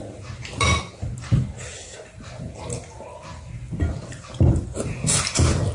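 Plates and bowls clinking and being handled at a meal table: a sharp knock about a second in and a few more near the end, with quieter handling in between.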